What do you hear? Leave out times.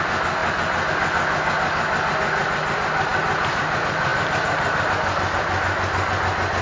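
Honda VTX 1800R's 1,800 cc V-twin engine idling steadily.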